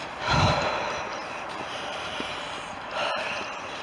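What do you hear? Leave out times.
A person's breathing close to the microphone.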